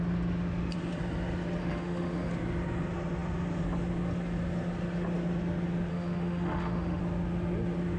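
Steady hum of the party boat's engine at a constant pitch, over a rushing noise of water and wind, with a few faint clicks.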